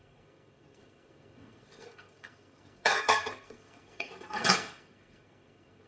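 Black enamelware roasting pan and its lid clanking as the lid is picked up and set onto the pan. A few light clinks come first, then two loud metallic clatters, one just past the middle and the other about a second later.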